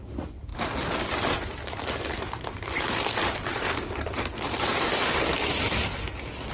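Plastic mailer bag crinkling and rustling as it is handled and a garment is pulled out of it; it starts about a second in, is loudest around five seconds in, then dies down.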